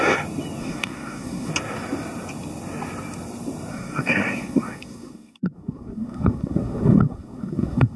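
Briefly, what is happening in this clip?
Water sloshing and gurgling around a camera held underwater, in irregular surges broken by several abrupt cuts.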